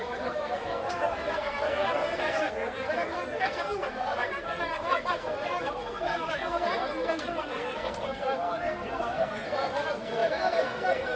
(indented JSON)
{
  "title": "Parque Centrale, Havana, Cuba - Béisbol discussions",
  "date": "2009-03-18 13:30:00",
  "description": "In Havana's Parque Central opposite Hotel Inglaterra, many men having heated discussions about béisbol.",
  "latitude": "23.14",
  "longitude": "-82.36",
  "altitude": "17",
  "timezone": "America/Havana"
}